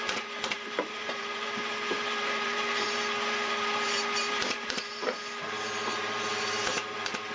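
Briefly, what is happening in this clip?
An electric power tool's motor running steadily.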